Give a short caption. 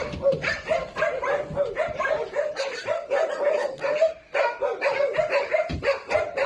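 Several kennelled dogs barking and yipping without pause, the barks overlapping one another.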